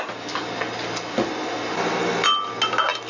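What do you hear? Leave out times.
A metal spoon scooping soft cooked cauliflower from an aluminium saucepan into a glass blender jug, with light scraping and a few clinks against the pot and glass.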